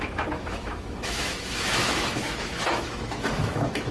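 Packing material rustling inside a cardboard shipping box as items are dug out by hand: a rustle of about a second, then a sharp knock and a few light taps.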